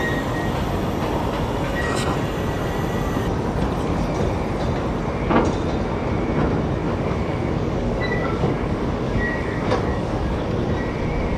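1929 Sentinel DG8 steam waggon standing under steam, with a steady hiss of escaping steam and a few sharp clicks.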